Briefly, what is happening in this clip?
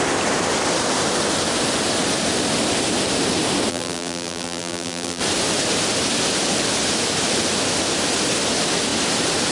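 Waterfall running through a shell of ice and snow: a loud, steady rush of falling water.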